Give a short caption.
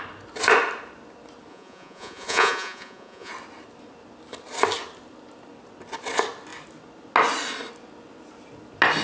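Chef's knife cutting through peeled raw potato and knocking on a wooden cutting board.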